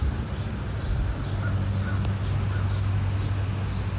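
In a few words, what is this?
motor hum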